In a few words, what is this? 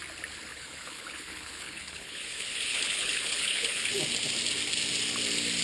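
waterfall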